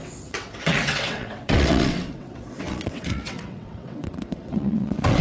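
Hotel room door opened and pulled shut, with a loud thud of the door closing about one and a half seconds in, then another thump near the end.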